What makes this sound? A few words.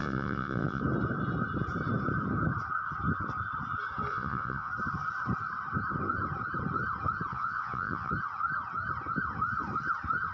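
siren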